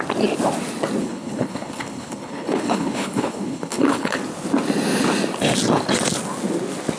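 Close-miked biting and chewing of an Italian meat-and-cheese sub on a bread roll, with small crunching clicks and mouth smacks. A louder run of crackly snaps comes about five and a half seconds in.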